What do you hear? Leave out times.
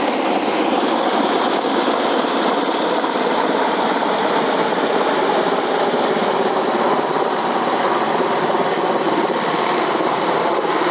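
Sikorsky UH-60A Black Hawk helicopter flying low overhead: a loud, steady sound of main rotor and twin turboshaft engines.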